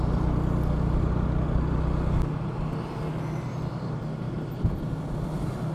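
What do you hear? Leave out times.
Steady engine drone and road noise from a motorbike riding in city traffic.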